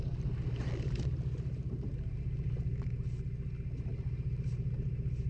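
Charter boat's engine running steadily, a deep, even, fast-pulsing drone.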